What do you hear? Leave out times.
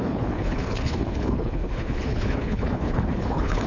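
Mountain bike riding dirt singletrack: steady wind rush over the microphone, with a few sharp clatters from the bike over bumps.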